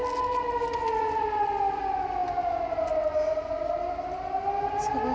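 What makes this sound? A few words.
air-raid siren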